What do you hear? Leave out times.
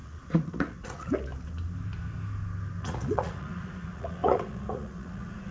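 Automatic transmission fluid being poured from a gallon jug, glugging in several quick gulps with a rising pitch, over a steady low pouring sound.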